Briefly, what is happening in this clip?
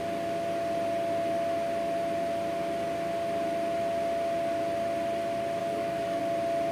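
A steady whine held at one unchanging pitch, over faint background hiss.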